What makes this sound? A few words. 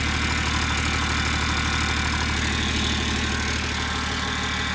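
diesel engine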